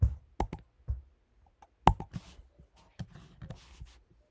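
Irregular clicks and taps from operating a Mac computer, the loudest about two seconds in, with two brief soft rustles in between.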